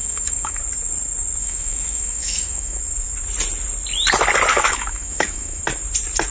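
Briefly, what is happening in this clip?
A steady, high-pitched insect drone over a low background rumble.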